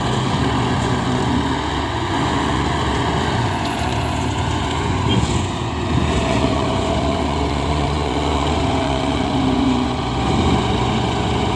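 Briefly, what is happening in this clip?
Diesel engines of a Hindustan tractor and an old Mahindra tractor running under heavy load, hauling a loaded sugarcane trolley through the cane field.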